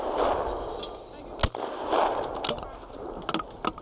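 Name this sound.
shotgun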